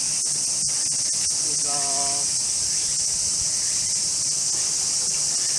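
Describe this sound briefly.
Steady, shrill chorus of summer cicadas.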